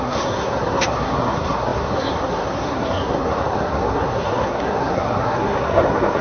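Steady outdoor background noise with a few faint, short, high bird chirps about one and a half to two and a half seconds in, and a couple of faint clicks near the start.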